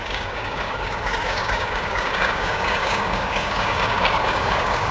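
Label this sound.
steam train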